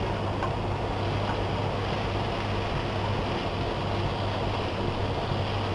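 Tindora (ivy gourd) strips sizzling steadily in oil in a frying pan as a spatula stirs them, over a low steady hum. Near the end, a quick run of three or four sharp knocks.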